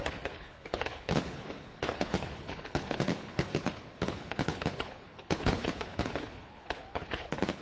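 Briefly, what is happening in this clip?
Fireworks display.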